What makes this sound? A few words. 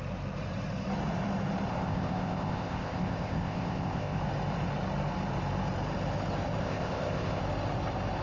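backhoe loader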